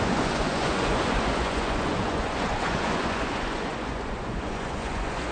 Koksijde, Belgium - This is the sound of SEA
Recording made during a walk from the trainstation to the beach of Oostduinkerke. recorded, edited and mixed by Eline Durt and Jelle Van Nuffel